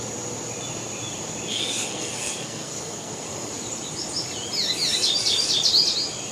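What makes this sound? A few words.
songbird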